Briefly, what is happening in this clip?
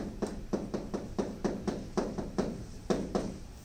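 Handwriting during a worked calculation.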